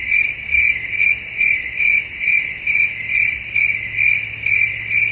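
Cricket chirping in a steady, even rhythm of about two and a half chirps a second, each chirp one bright tone, over a faint low hum.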